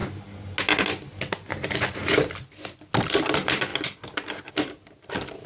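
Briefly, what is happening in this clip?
Makeup products (brushes, pencils and small plastic cases) being rummaged out of a bag and set down on a table: an irregular run of clicks and clatters.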